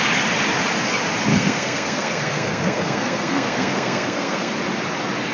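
Steady hiss of falling rain on a wet street.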